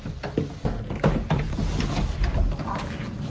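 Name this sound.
handling noise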